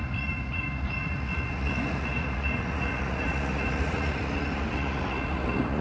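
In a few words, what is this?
locomotive horn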